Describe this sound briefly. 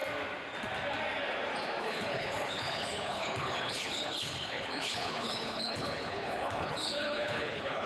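A basketball bouncing and being dribbled on a hardwood gym floor, the knocks echoing in the large hall, under steady talking from players and spectators.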